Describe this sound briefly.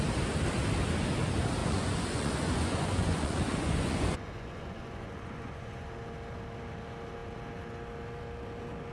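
Heavy wind rush on the microphone of a moving motorbike, a steady dull roar.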